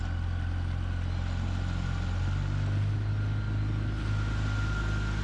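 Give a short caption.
Mercury outboard motor running slowly at trolling speed.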